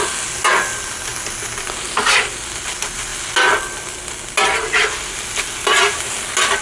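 Steel spatula scraping and clacking on a Blackstone flat-top griddle, about nine irregular strokes, while spiced chicken fries with a steady sizzle.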